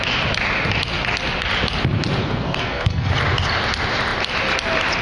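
Table tennis ball struck back and forth in a rally, sharp irregular clicks off bats and table, over the steady hum of a large sports hall.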